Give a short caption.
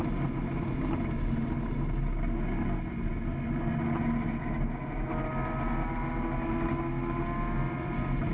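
Mazda MX-5 Miata's four-cylinder engine heard from inside the cabin, running hard at speed over road and wind noise.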